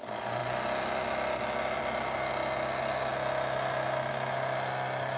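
Small brushed DC motor spinning a homemade yellow plastic propeller, picking up speed in the first half-second and then running with a steady whir.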